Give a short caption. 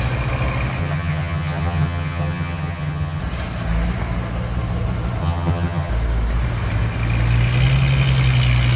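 Heavy diesel engines of a crawler bulldozer and a dump truck running under working load.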